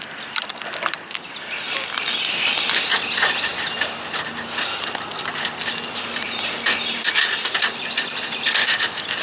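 Scattered clicks, taps and scrapes as the end cap of a roof ridge vent is handled and pushed back into place by hand.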